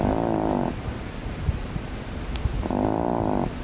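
An old cat (over 15) asleep on her back, snoring softly: two snores just under a second long, about three seconds apart, each a breath in, with quiet breathing between.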